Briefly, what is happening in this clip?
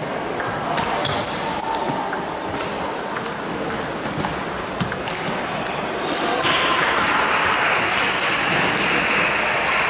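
Table-tennis ball clicking off bats and table during a rally, echoing in a large sports hall over a murmur of voices from around the hall.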